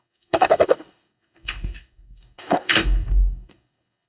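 A quick rattle of about six sharp clicks, then a fainter scrape, then a single sharp knock followed by a low thump.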